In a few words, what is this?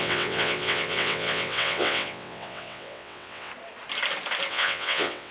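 sewing machine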